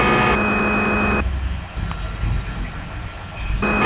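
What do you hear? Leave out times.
Simulated CNC lathe machine sound from the Swansoft SSCNC simulator: a steady hum of several held tones as the spindle runs.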